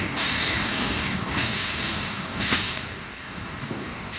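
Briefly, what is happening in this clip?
T-shirt bag making machine running with a steady hum, its pneumatic cylinders hissing out air in repeated short bursts.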